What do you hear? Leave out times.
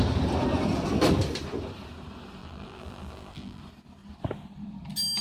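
Sliding doors of a Westinghouse hydraulic elevator opening on arrival at the ground floor.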